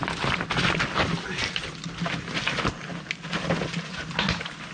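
Mountain bike climbing over wet, slippery limestone rocks: tyres and bike clattering in quick, irregular knocks over a steady noise, with one harder knock about four and a half seconds in.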